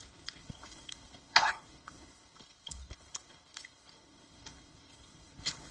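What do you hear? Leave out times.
Chunks of pork being stirred and turned with a plastic spatula in a nonstick frying pan: irregular soft knocks and scrapes over a faint steady background.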